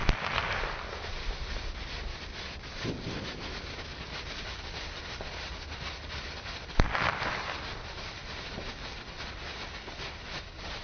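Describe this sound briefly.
A 300-piece, one-metre firecracker chain with a strobe effect going off.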